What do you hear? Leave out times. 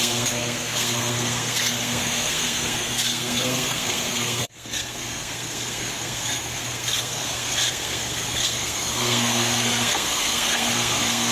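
Irregular scraping and knocking of hand scrapers chipping barnacle crust off a steel ship's propeller shaft and hull, over a steady machine drone.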